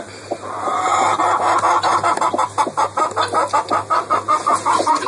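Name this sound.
chicken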